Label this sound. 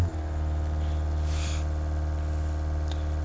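car engine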